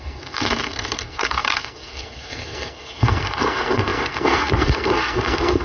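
Uncooked rice grains pattering into a plastic basin in a few short pours. Then a hand stirs and crushes the rice together with crumbled mustard cake against the basin's bottom, a gritty rustling scrape with one sharp knock about four and a half seconds in.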